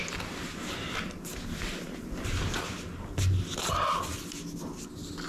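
Cotton T-shirt being unfolded and spread flat on a table, with fabric rustling and small taps and crinkles from stickers being handled; a louder rustle about four seconds in.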